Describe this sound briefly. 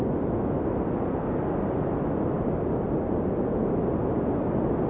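Blizzard wind blowing steadily: a deep, even rushing noise with no single gusts standing out.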